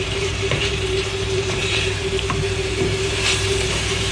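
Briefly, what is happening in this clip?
Frozen kebab pieces frying in oil and tomato masala in a pot, sizzling steadily, with a few light taps of the spatula against the pan. A steady hum runs underneath.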